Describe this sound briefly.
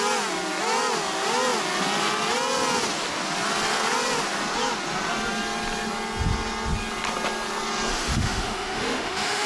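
Fishing drone's propellers whining, the pitch swinging up and down again and again as the motors adjust.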